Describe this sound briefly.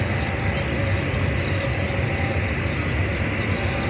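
Distant jet airliner taxiing.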